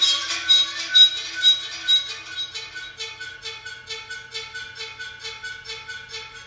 Sound effects > Other mechanisms, engines, machines
Metal spring screech
A spring on a heavy-duty storage trolley dying away. Recorded on an iPhone 12 Pro.